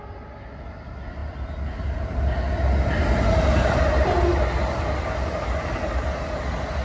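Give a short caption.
New-generation Amtrak Acela high-speed trainset passing at speed.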